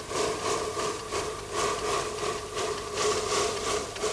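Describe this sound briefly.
Narrow-gauge wood-fired steam locomotive working a timber train.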